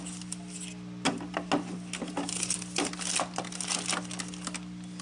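Clear plastic packaging crinkling and rustling with scattered small clicks as a PVC figure is handled out of its plastic tray, over a faint steady hum.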